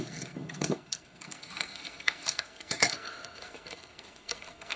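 Irregular light metallic clicks and taps as a small screwdriver and fingers handle a sheet-metal-cased circuit board module, the screwdriver being fitted to its small screws.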